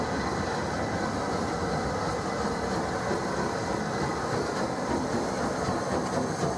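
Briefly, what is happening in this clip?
Rebuilt Bulleid West Country class steam locomotive 34046 'Braunton' (running as 34052 'Lord Dowding') rolling past close by along the platform, its wheels and running gear rattling over the track in a steady, loud noise.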